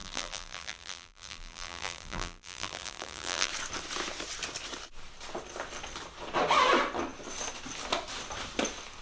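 Handling noises as papers and a backpack are picked up, packed and lifted: irregular rustles and light knocks, with a louder rustling burst about six seconds in.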